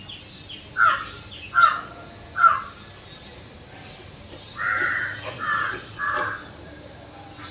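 Crows cawing: three sharp caws about a second apart, then three longer caws around the middle.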